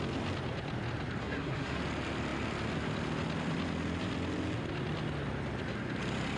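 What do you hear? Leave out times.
Racing kart engine (MS Prokart endurance kart) at full racing speed, its pitch climbing on each straight and dropping back into the corners several times over. A constant rush of wind and road noise lies over it.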